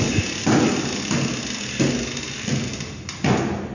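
Inline skates knocking on hard stair steps as a child steps down one step at a time: a few separate thuds and clacks spaced a second or so apart, with scraping between them.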